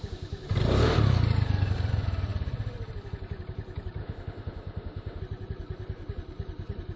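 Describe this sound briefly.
Small engine idling with a steady rapid pulse.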